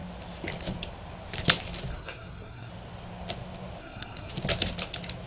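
Irregular light clicks and taps over a low steady hum: a few scattered ones, one sharp louder click about a second in, and a quick cluster of taps a little after five seconds.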